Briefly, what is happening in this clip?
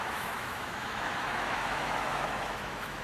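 Road traffic noise.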